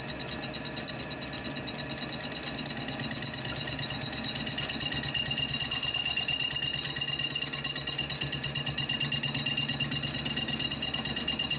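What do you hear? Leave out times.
Lathe fly cutting an aluminium casting: a tool bit held in the four-jaw chuck strikes the work on every revolution, giving a fast, steady rattle with some chatter in the cut.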